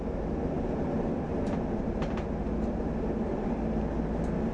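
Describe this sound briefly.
Double-decker bus heard from the upper deck while it drives: a steady engine and road rumble, a faint whine that rises and falls, and brief rattles from the bodywork now and then.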